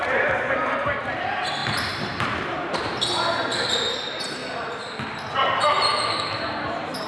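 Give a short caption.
Live indoor basketball game: a basketball bouncing on a hardwood gym floor amid players' and spectators' voices, all echoing in a large hall.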